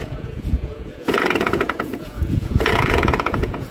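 Worn tractor clutch release bearing spun by hand on the gearbox input shaft, giving two rough, rattling runs of about a second each. The rattle is the sign that the bearing is worn out and due for replacement.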